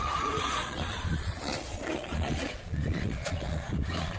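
Radio-controlled cars running on a dirt track: a faint motor whine that rises and falls, with tyres ticking and crackling over the dirt.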